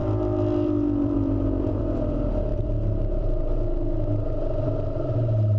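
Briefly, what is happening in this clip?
Bass boat's outboard motor running at speed, with the rush of wind and water around the hull.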